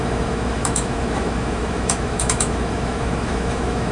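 Computer keyboard keys pressed in short bursts: two quick clicks about a second in, then a quick run of four around two and a half seconds, over a faint steady hum.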